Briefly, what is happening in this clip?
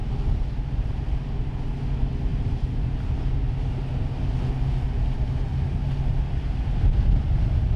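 Express cruiser's engines running steadily as it motors through rough water.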